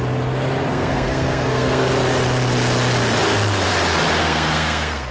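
Volkswagen T3 Syncro van's engine pulling hard up a loose gravel slope, with gravel noise under the tyres. The engine note holds steady, then changes pitch about three seconds in as the van passes close by, and fades out near the end.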